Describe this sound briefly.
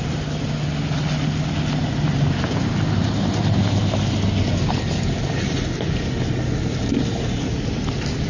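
Off-road SUV engines idling and moving slowly on a dirt track, a steady low hum.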